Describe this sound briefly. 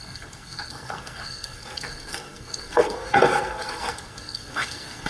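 Clicks of an inline spark tester being fitted onto a spark plug wire.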